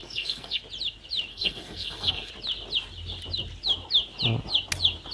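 A flock of young chicks, about eight days old, peeping steadily: a fast, unbroken run of short, high, falling peeps, several a second.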